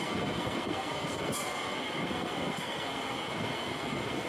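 Old-generation SMRT electric train rolling along the elevated track through the station: a steady rumble of wheels and running gear with a thin, steady high whine on top, and brief hisses about one and a half seconds in and again near three seconds.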